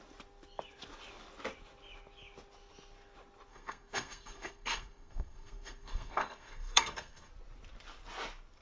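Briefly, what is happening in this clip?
Steel tools clinking and knocking against the crucible and furnace rim while working molten aluminium.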